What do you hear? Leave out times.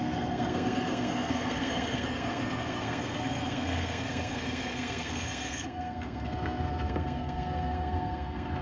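Benchtop band saw running steadily and cutting a white-faced board, a constant motor hum under the hiss of the blade.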